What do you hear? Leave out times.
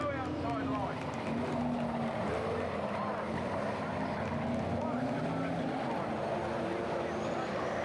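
A pack of V8 saloon race cars lapping a dirt speedway oval, engines revving up and down in repeated rises and falls as they go through the corners, with occasional tyre skid noise.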